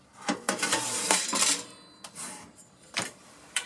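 Metal grill pan and its wire rack rattling and clattering as they are handled in the grill compartment of a Belling cooker, a run of metallic clatter from about half a second to two seconds in. A few separate knocks and clicks follow as the oven door below is opened.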